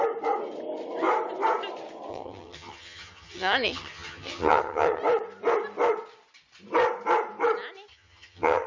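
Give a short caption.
Huskies howling and whining in excited greeting.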